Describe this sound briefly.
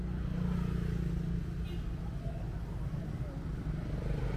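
Roadside street ambience.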